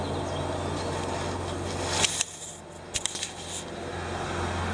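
Steady low background hum, broken by a few sharp clicks a little over two seconds in and again about three seconds in, where the level briefly drops.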